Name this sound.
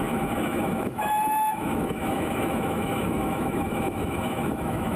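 steam locomotive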